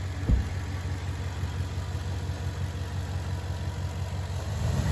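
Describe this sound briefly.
Ford F-150 pickup engine idling steadily.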